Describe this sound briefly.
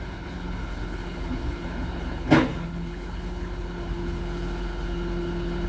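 Grapple truck's engine and hydraulic boom running with a steady drone as the knuckle-boom log grapple lifts cut tree trunks and swings them up over the dump body.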